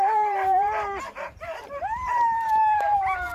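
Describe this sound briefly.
Harnessed sled dogs howling and whining in long, slowly falling cries, two voices overlapping at times.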